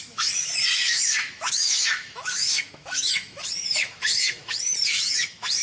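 A young long-tailed macaque screaming: a rapid series of shrill, arching cries, about eight or nine in a row, each rising and falling in pitch.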